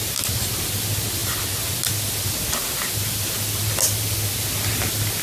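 A small screwdriver on the screws of a laptop's plastic drive-bay cover, putting the screws back in: three faint, sharp clicks about two seconds apart, the last one the loudest.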